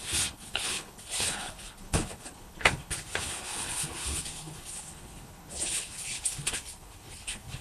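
Cardboard box being slid and pulled down off a high storage shelf: scraping and rubbing of cardboard against the shelf and other boxes, with a couple of sharp knocks about one and a half and two and a half seconds in.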